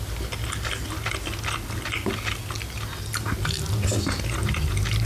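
A person chewing a mouthful of curry rice, faint, with many small wet mouth clicks, over a steady low hum.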